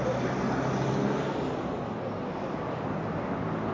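Road traffic: a vehicle engine running steadily in the street, a little louder about a second in.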